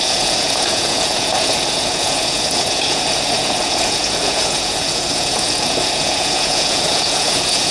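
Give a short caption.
Whole flour-dredged smelt deep-frying in hot oil in a deep pan: a steady sizzle with a few small crackles scattered through it.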